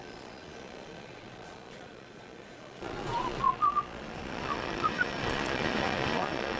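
Steady background noise of a large airport terminal, growing louder about two and a half seconds in, with a few short high chirps soon after.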